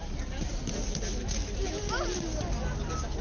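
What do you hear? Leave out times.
Indistinct chatter of people standing around.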